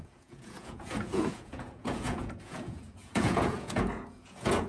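Sheet-metal body of a Suburban RV propane furnace being worked out of its outer housing by hand: a run of scrapes and clunks, the loudest past the middle and near the end.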